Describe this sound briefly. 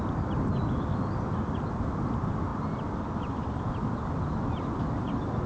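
Steady low outdoor rumble with faint, scattered short chirps of Eurasian tree sparrows, the chirps thinning out in the later part.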